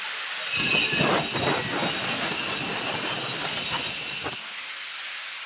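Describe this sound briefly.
Electric angle grinder running at speed, coming on suddenly, its disc cutting down along the edge of a wall board.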